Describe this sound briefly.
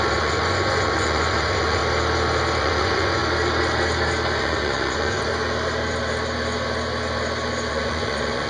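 Popcorn Pumper hot air popcorn popper running steadily, roasting a batch of coffee beans: the fan motor's whir with a low hum.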